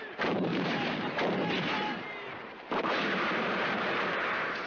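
Artillery blasts in a war film's soundtrack: three sudden heavy booms, about half a second, a second and a half and three seconds in, each trailing off in a long rumble.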